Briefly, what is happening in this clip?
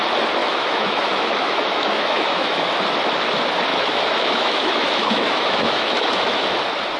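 Shallow river water rushing over stones, a steady wash of flowing-water noise.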